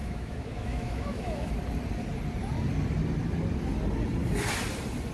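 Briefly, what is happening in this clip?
Street traffic: a steady low rumble of passing vehicles.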